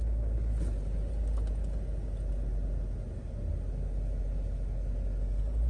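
Jeep Grand Cherokee Trackhawk's supercharged V8 running with a deep low rumble, heard from inside the cabin at low speed. About five and a half seconds in, the rumble steps up in pitch and gets a little louder as the engine pulls harder.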